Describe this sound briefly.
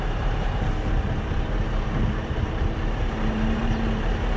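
Heavy diesel truck engines running at low revs during slow maneuvering, a steady drone with a low hum held through most of it.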